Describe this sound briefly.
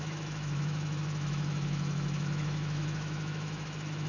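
JCB backhoe loader's diesel engine running steadily, a low even hum that swells and eases slightly now and then.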